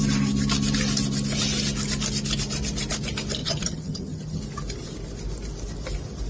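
Quick rhythmic rubbing strokes, several a second, which stop abruptly about three and a half seconds in.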